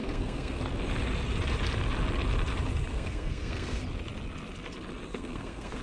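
Wind rushing over a GoPro's microphone together with a mountain bike's tyres rolling over a loose dirt trail at speed: a loud, steady rumble of noise, strongest one and a half to two and a half seconds in and easing a little after four.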